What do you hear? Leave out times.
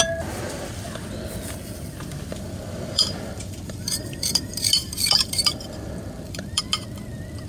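Glass stirring rod clinking and scraping against glass beakers, in scattered clusters of light clinks, several of them leaving a short ringing tone.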